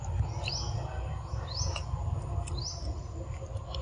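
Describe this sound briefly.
A bird calling over and over.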